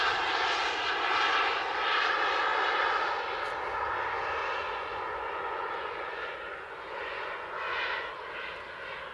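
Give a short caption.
Four JetsMunt M166 model jet turbines on a large radio-controlled Airbus A380 running in flight with a steady high whine.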